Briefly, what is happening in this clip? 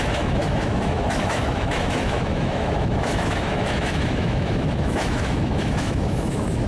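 Passenger train running along the track, heard from an open carriage window: a loud, steady rumble of wheels on rail, with many sharp clicks as the wheels cross rail joints.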